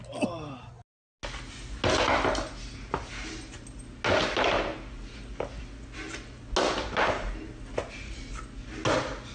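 Sneakers thrown one at a time and landing on a hardwood floor in a small room: four hard smacks, a little over two seconds apart, each with a short echo.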